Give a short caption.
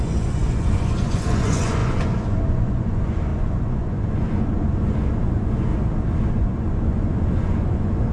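Car driving on a wet road: a steady low rumble of road and engine noise, with three brief swells of tyre hiss, the last the longest.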